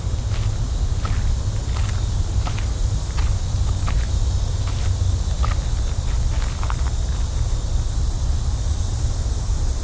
East Rock Park, New Haven, CT
WLD, World Listening Day, Recorded while walking through East Rock Park in New Haven, CT. Starts at my apartment and goes through the park and back.